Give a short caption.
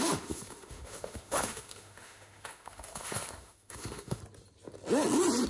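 A hard-shell pencil case being handled and moved about, its shell rubbing and scraping on the table and the slime containers.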